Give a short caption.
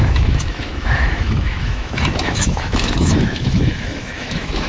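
Mountain bike riding down a dirt singletrack: a steady rumble of tyres and wind on the microphone, with frequent knocks and rattles from the bike over bumps.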